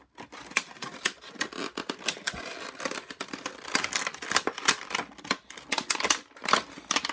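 Thin clear plastic packaging bag crinkling and crackling as it is handled and a soft cloth cloak is worked out of it, in quick irregular crackles.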